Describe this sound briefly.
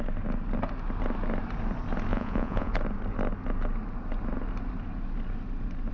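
Bicycle riding along a city street, heard from a camera mounted on the bike: a steady low rumble of wind and road noise, with frequent sharp clicks and rattles as the bike jolts over the pavement.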